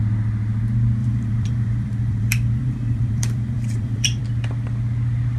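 A steady low hum runs throughout, with a few light clicks from pliers and plastic fuel-line tubing being handled on a wire. The sharpest click comes near the end.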